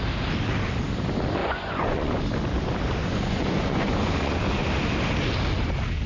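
Loud, steady wind noise on the microphone from the fast airflow of a speedflying descent, dipping briefly about two seconds in.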